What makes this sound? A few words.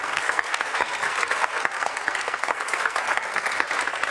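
audience applause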